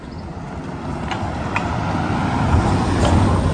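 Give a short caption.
A car passing close by.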